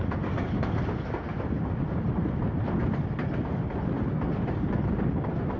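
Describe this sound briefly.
Passenger train running at speed, heard from an open carriage door: a steady rumble of the coach's wheels on the rails.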